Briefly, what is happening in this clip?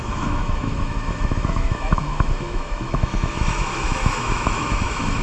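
Sea surf churning against the rocks and a steady rush of wind on the microphone.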